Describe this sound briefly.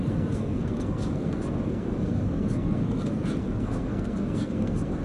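Muffled, steady low rumble of background noise with faint, indistinct voices and a few light clicks.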